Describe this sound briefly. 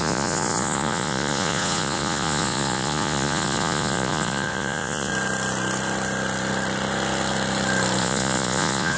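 Skid steer engine running steadily at an even pitch.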